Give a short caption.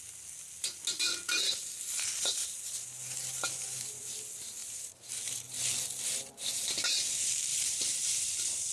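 Vegetables sizzling in a hot steel wok, with a steady high hiss, and a metal wok spatula scraping and clanking against the wok as they are stirred.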